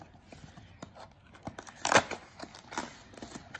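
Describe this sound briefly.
Cardboard coffee-capsule box being handled and opened by hand: scattered clicks and scrapes of card.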